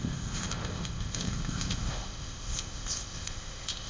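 Trials motorcycle engine idling with a steady low hum. A sharp click comes just before the end.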